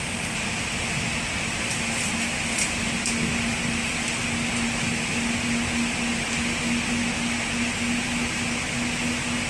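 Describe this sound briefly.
Steady running noise inside a moving passenger train carriage, with a constant hum that creeps slightly up in pitch.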